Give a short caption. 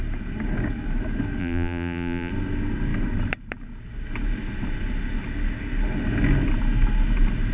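Car cabin noise while driving on a wet road: steady low engine and tyre rumble with rattling and clicking from inside the car.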